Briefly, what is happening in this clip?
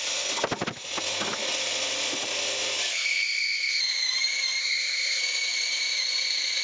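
Bandsaw cutting along an oak board.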